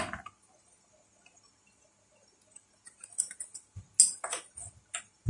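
Acer 4738 laptop motherboard being set by hand into its plastic bottom case: scattered light clicks and knocks of circuit board against plastic. There is one knock just after the start, a run of small clicks in the second half with a sharper knock among them, and a dull thud near the end.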